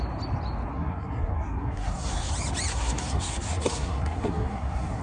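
Wind rumbling on the microphone. From about two seconds in it is joined by rustling and rubbing of clothing and gear being moved, with a few light clicks.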